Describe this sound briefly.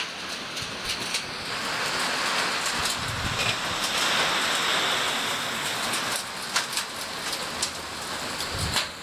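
Heavy rain pouring down in gusty wind: a steady hiss with frequent sharp taps of drops striking nearby surfaces.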